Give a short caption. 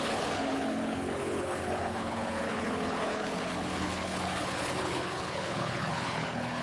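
Several stock pickup race trucks' engines running hard at racing speed, passing close by. Their pitches overlap and shift up and down as they work around the track.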